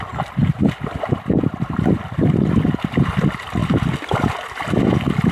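Shallow water sloshing and splashing in uneven strokes as it is stirred and scooped through, loudest about four and a half seconds in.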